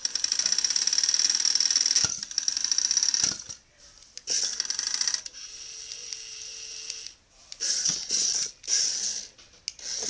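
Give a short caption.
Hexbug Tombstone toy robot's small electric motor spinning its 3D-printed asymmetric blade, a steady high whine.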